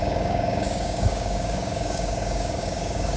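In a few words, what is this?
spray gun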